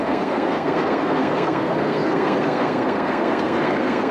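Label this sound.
train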